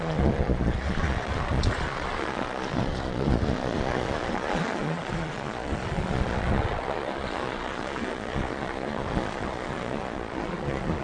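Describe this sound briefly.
Sea waves washing and breaking against the concrete blocks of a breakwater, with wind buffeting the microphone.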